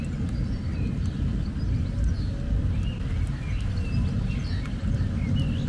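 Low continuous rumble of thunder following a lightning strike, with small birds chirping here and there.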